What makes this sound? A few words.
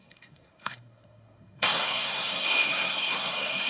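packing tape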